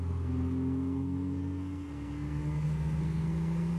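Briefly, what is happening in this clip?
Car engines pulling hard at full throttle in a rolling race.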